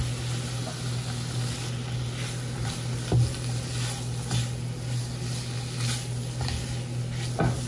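Chicken, onion, pepper and scallion fajita filling sautéing in a pan with a steady sizzle, stirred, with two knocks, one about three and a half seconds in and one near the end.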